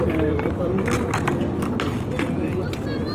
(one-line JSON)
{"title": "Brussel, Belgium - Skatepark", "date": "2018-08-25 11:00:00", "description": "On the Brussels skatepark, young girls playing skateboards. On the beginning, a mother taking care to her children. After a class is beginning. During this recording, a junkie asked me for drugs !", "latitude": "50.84", "longitude": "4.35", "altitude": "30", "timezone": "GMT+1"}